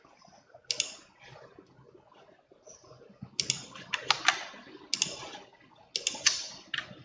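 Computer keyboard keys clicking in short, irregular runs: single clicks near the start, then quicker clusters of keystrokes in the second half.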